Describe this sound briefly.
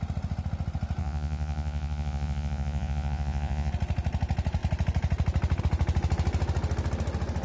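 Mahindra Yuvraj 215's single-cylinder diesel engine chugging in a rapid, even beat as the tractor pulls a rotary tiller through the soil.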